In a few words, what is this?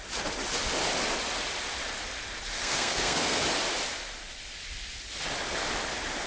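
sea waves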